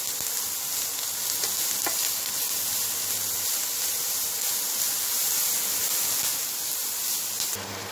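Finely chopped vegetables sautéing in butter in a frying pan, a steady sizzle as a spatula stirs them, with scattered light clicks of the spatula against the pan. The sizzle thins out near the end.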